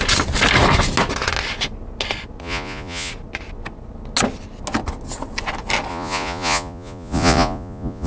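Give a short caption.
Unboxing handling noise: a pocket knife slitting the tape on a cardboard box, with cardboard and paper tearing, rustling and scraping in irregular bursts and a couple of dull thumps early on. Later there are sparser light clicks and rustles as the packing is handled.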